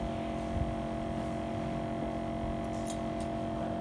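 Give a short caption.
Steady electrical hum of running bench equipment, several fixed tones held without change.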